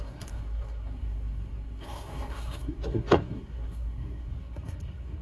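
Handling noise from wiring work with red wire and hand tools: a few light clicks, a short rustle and one sharper knock past the middle, over a low steady hum.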